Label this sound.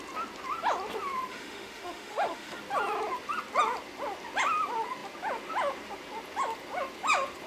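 puppy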